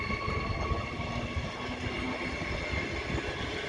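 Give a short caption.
Queensland Rail electric multiple-unit train running past along the platform, its wheels rumbling on the rails.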